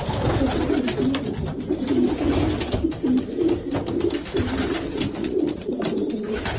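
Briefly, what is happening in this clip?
A loft full of racing pigeons cooing.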